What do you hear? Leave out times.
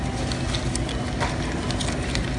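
Paper dollar bills being handled and pushed into a self-checkout's bill acceptor slot: light scattered clicks and paper rustling over a steady low store hum.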